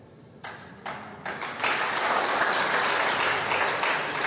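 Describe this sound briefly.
Audience applause.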